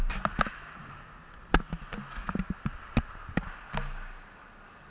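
Ice hockey sticks and puck knocking on the ice: a string of sharp, irregular clacks for about four seconds over the rink's steady hum.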